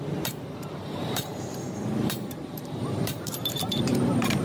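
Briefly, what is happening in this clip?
Hammer blows on red-hot leaf-spring steel on an anvil while a billhook blade is forged.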